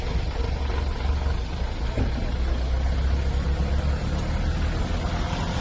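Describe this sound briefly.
A vehicle engine idling, giving a steady low rumble throughout.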